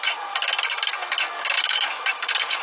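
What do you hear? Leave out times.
Spatula scraping and tapping against a cast iron skillet as eggs are folded into the vegetables, over a light sizzle of frying.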